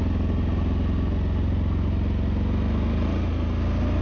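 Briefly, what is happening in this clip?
A four-wheeler ATV's engine running steadily and loudly while riding, without pauses.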